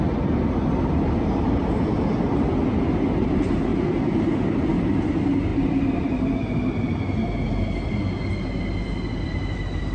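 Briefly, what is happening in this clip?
CAF metro train pulling into an underground station.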